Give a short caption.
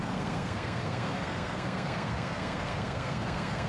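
Steady rushing outdoor noise with no distinct events. It sounds like wind, or like moving water in the distance.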